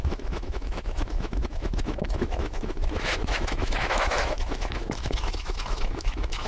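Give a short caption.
Freezer frost being bitten and chewed close to a lapel microphone.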